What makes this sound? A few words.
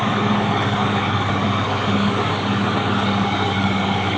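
bulldozer engine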